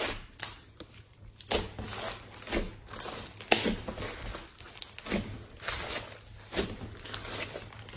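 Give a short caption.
Hands stretching and squishing clear slime over fluffy pink slime with foam beads, giving sticky crackling and snapping in bursts.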